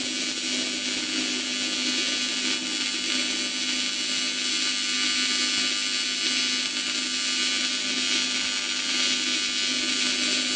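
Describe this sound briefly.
AC TIG welding arc buzzing steadily on an aluminum wheel rim while filler rod is added to a crack.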